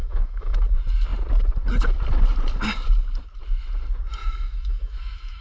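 Stand-up paddle strokes in river water, a splash or knock about once a second, over a steady low rumble of wind on the microphone.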